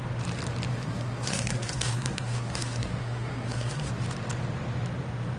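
Soft crackling rustles of wool fibres being pulled apart and pressed onto a needle-felted figure by hand, in three short spells, over a steady low hum.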